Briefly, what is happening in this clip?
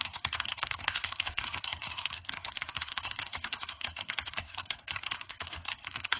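Fast, continuous typing on an RK61 60% mechanical keyboard fitted with PBT Cherry-profile keycaps.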